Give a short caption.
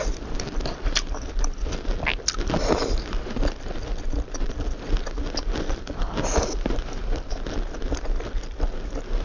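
Close-miked eating of spicy hot pot: chewing and biting on potato slices and noodles, with many short sharp clicks, over a steady low hum.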